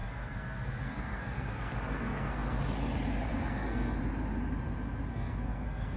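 Narrow-gauge diesel locomotive's engine running steadily as the train approaches slowly, a low rumble that swells a little in the middle.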